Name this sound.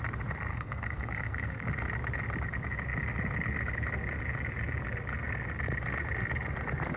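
turntable motor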